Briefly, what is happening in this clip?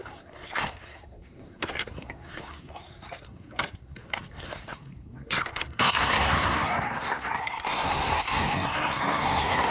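Flood water swirling and rushing down an unclogged street storm drain, draining strongly, with wind noise on the microphone.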